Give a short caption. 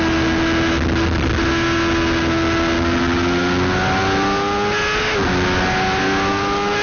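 Racing sidecar outfit's engine heard onboard at racing speed, very loud and close.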